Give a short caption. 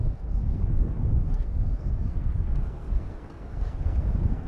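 Strong wind buffeting the camera microphone.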